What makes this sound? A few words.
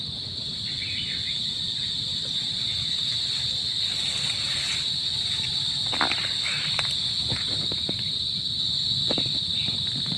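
insects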